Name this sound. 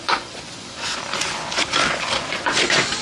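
metal tools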